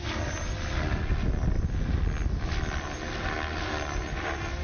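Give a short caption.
HobbyKing HK-600 electric RC helicopter on a 6-cell pack flying overhead: the main rotor whooshes and the motor whines steadily. The pitch shifts up and down as it manoeuvres.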